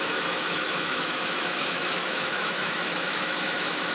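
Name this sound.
food processor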